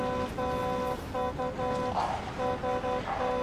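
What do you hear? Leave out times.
A vehicle on the move, with steady engine and road noise.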